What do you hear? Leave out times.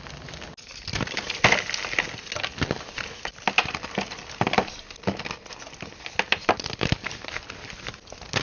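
Reformed gym chalk blocks crushed and crumbled in bare hands: a long run of irregular crunches and crumbles, some sharper and louder than others, with short lulls between handfuls.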